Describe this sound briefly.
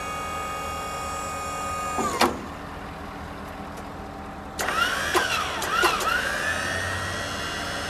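Electric-over-hydraulic pump motor of an Auto Crane 5005EH service crane whining as the boom is operated.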